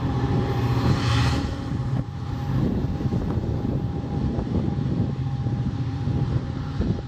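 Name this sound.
diesel locomotive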